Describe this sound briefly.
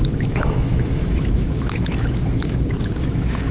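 A steady low rumble, with a few faint clicks and rustles from hands handling a freshly caught small bream.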